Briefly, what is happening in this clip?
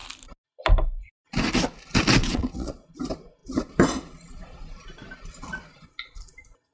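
Kitchen prep sounds: a knife crunching and knocking as it slices crisp cabbage on a wooden cutting board.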